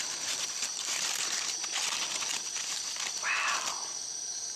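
Dry leaf litter crackling and rustling as a snake moves over it in a person's hand, loudest in a sharp crinkle about one and a half seconds in and again more softly about three seconds in. Behind it, a steady high buzzing of night insects.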